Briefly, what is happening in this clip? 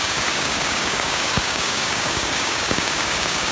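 Monster truck engine noise in an indoor arena, picked up by a phone as a steady, loud rushing noise with faint crackles and no clear engine note.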